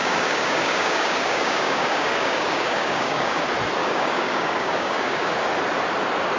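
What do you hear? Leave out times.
Creek water running below the bridge: a steady, even rush of flowing water.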